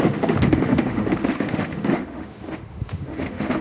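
Plastic wheels of a Parkside PHD 170 C2 pressure washer rolling and rattling over deck boards for about two seconds, followed by a few lighter knocks and clicks.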